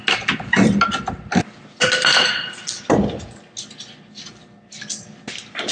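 Irregular metallic clinks and clanks of tools and brake parts being handled while working the front brake caliper and pads off a Jeep Wrangler TJ. The loudest is a ringing clank a little over two seconds in; a quieter stretch follows before a few more small clicks near the end.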